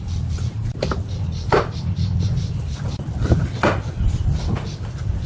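Pine boards being handled and set into metal pipe clamps on a workbench: a series of sharp wooden knocks and clicks, the two loudest about two seconds apart, over a low steady hum.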